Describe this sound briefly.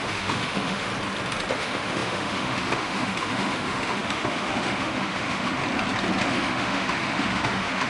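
Märklin H0 model Ludmilla diesel locomotive pulling loaded coal hopper wagons on Märklin M-track: a steady rolling rumble with scattered small clicks from the wheels on the track.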